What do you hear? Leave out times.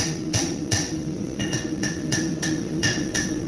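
Blacksmith's hand hammer striking hot steel on an anvil, forging a beak.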